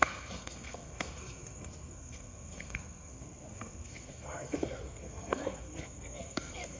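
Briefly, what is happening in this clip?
Pickleball paddles hitting a plastic pickleball in rallies: sharp pops at irregular intervals, some close and loud, others fainter from neighbouring courts, with the ball bouncing on the hard court.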